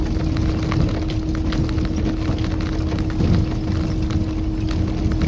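Tofaş Kartal car driving over a rough gravel track, heard from inside the cabin: a steady engine and road rumble with a steady droning tone, and many small knocks and rattles from the body and stones.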